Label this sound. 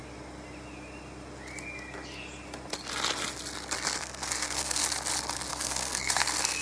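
plastic packaging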